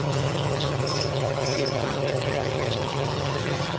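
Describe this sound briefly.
Saltwater reef aquarium's water pump running with a steady hum, with water trickling and pouring in the tank's circulation.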